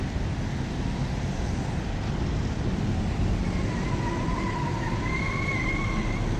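Wind buffeting the microphone over distant street traffic, a steady rumble. About three and a half seconds in, a wavering tone comes in over it for about two seconds.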